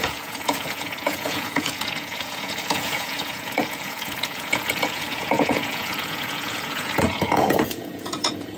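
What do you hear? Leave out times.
Wooden spatula stirring mutton curry in a pan, knocking now and then against the pan with sharp, irregular clicks, over the steady sizzle of the cooking curry.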